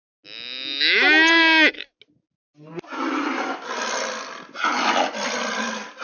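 A cow moos once, a single drawn-out call that rises in pitch and then holds. After a short gap, from about three seconds in, a tiger growls in several rough bursts.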